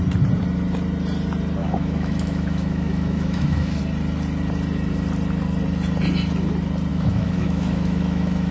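A steady low hum, with a sharp knock at the very start and a few soft bumps as the podium microphone is handled.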